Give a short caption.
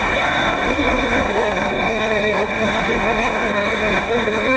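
A Formula 1000 car's 1000 cc motorcycle engine screaming at high revs, heard onboard. Its pitch climbs under acceleration and drops away with the downshifts under braking.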